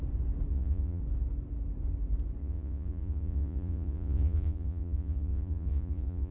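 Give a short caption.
Vehicle driving on a paved road: a steady low rumble of engine and road noise.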